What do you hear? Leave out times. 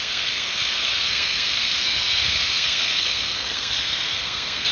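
Road traffic.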